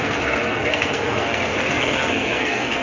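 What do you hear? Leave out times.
Interior noise of a moving bus: a steady drone of engine and road, with indistinct voices of other passengers chattering underneath.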